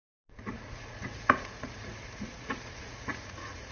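Spatula stirring and scraping sautéing onions, ginger and garlic in a non-stick frying pan, over a light sizzle, with strokes about every half second. The sound cuts out completely for a moment just after the start.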